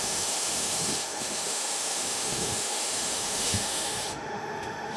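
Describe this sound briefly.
Electric wood lathe running with a steady hum while hand-held sandpaper rubs against the spinning wood blank, making a continuous loud hiss.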